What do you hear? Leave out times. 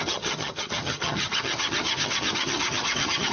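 Handsaw cutting through a wooden shovel handle held in a vise.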